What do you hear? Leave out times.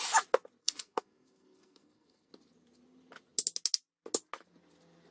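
Clinks, taps and scrapes of metal parts and hand tools being handled while a cut-off saw's motor and gear housing are reassembled.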